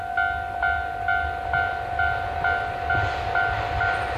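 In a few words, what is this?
train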